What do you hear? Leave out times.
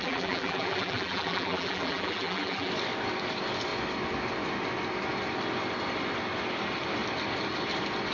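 Jinan Fast HZ500 CNC drilling machine with its spindle running and the drill cutting into a metal workpiece held in a chuck: a steady, even machining noise with a constant hum.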